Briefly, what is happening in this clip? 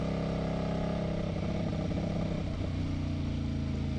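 Kasinski Mirage 250's V-twin engine running as the motorcycle rides along.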